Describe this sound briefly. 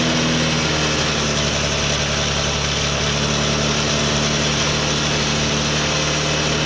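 Scooter's small engine idling steadily while a carbon-cleaning liquid is injected into it.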